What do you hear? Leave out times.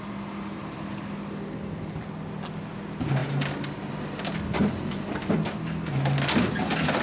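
Tow truck engine running with a steady hum.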